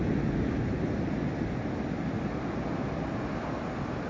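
Surf on a flat sandy beach: small waves breaking and washing up the shore, a steady rushing noise.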